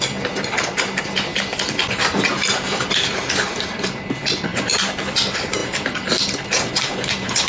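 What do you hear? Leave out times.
Chopsticks clicking and scraping against porcelain plates and bowls while two people eat, with many small irregular clinks, alongside chewing.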